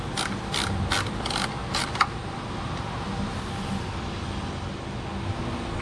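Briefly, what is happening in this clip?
Engine oil pouring in a steady stream from the Cummins diesel's oil pan drain hole into a drain pan.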